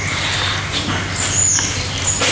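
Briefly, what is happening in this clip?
Small birds chirping in short, high, falling calls over a steady low hum, with a few sharp taps of chalk striking a blackboard as lines are drawn.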